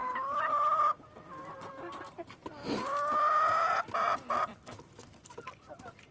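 A rooster crowing twice: a long call of about a second at the start, then a longer one about two and a half seconds in, each rising a little in pitch, with hens clucking in between.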